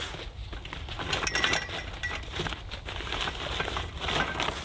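Metal tent pole sections clinking and knocking against each other as they are worked out of a fabric pole bag, with the bag rustling. Short clicks throughout, a couple of brief metallic rings near the middle, and the rustling grows louder toward the end.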